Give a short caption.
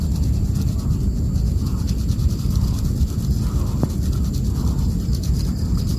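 Wooden hand-drill spindle spun back and forth between the palms against a wooden fireboard: fast, scratchy wood-on-wood rubbing as friction heats the wood toward an ember. A steady low rumble runs underneath.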